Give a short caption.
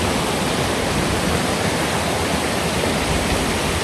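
Zealand Falls' water cascading over granite ledges, a steady rushing.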